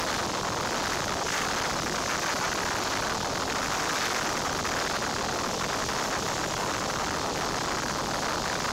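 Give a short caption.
Loud, steady drone of a Cessna 172's piston engine and propeller in flight, heard from inside the cabin.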